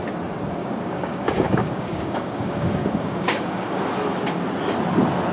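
Toden Arakawa Line streetcar running on the line close by: a steady low hum and noise with a few sharp clicks.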